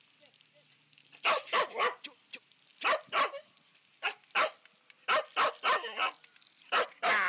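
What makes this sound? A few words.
dog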